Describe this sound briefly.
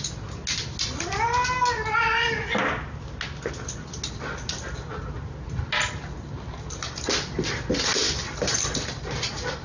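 Domestic cat meowing.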